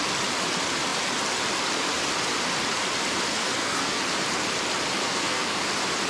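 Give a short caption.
Rushing water of a mountain stream: a steady, even rush.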